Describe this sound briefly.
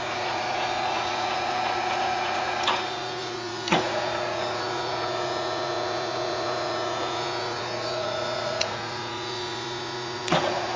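Chevalier FSG-1228AD surface grinder's motors humming steadily while its axes are jogged.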